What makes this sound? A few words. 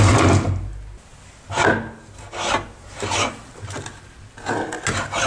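meat grinder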